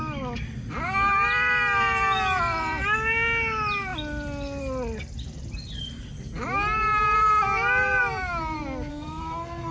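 Two tomcats yowling at each other in a standoff: several long, drawn-out caterwauls that waver up and down in pitch, the threat calls cats make before a fight.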